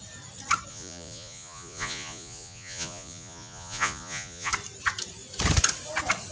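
A caged yellow-vented bulbul moving about its cage: scattered light taps and clicks, with one louder thump about five seconds in.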